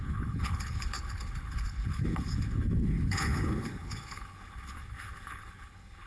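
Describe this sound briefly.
Skis sliding and scraping on snow, with wind rushing on the microphone, while towed up a Poma button surface lift.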